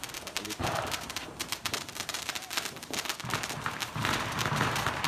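Multi-colour 'falls' firework burning where it was lit, fizzing and crackling with a dense spray of sparks; the hiss grows louder about four seconds in.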